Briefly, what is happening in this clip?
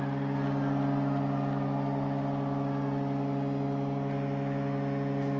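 Arena goal horn sounding for a home-team goal.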